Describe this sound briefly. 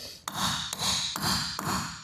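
Caulking mallet striking a caulking iron, driving cotton into the deck seams.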